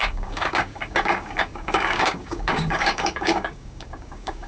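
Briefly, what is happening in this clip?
Plastic parts of a Mainstays office chair back, the black back cover and its bracket on the ribbed backrest upright, clicking and rattling irregularly as they are worked into place by hand with a screw.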